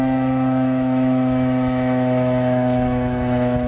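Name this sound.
warning siren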